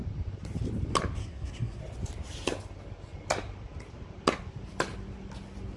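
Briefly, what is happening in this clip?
Pickleball rally: sharp pops of paddles striking the hollow plastic ball, about eight hits, unevenly spaced.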